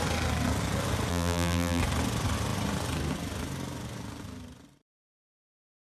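JAP speedway motorcycle engine running, fading over a second or two and cutting off to silence about four and a half seconds in.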